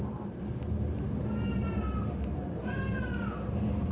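Two short high-pitched calls, like meows, each sliding down in pitch at its end: the first about a second in, the second near the end. A steady low hum runs beneath them.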